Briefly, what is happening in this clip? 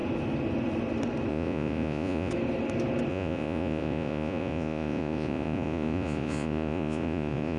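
Inside a NefAZ-5299 city bus under way: steady engine and road noise, with a drone that slowly rises in pitch as the bus gathers speed, and a few light rattles.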